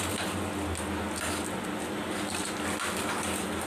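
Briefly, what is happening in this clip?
Hands mixing turmeric and salt into raw katla fish pieces in a stainless steel bowl: scattered light clicks and taps of fish and fingers against the metal bowl, over a faint steady hum.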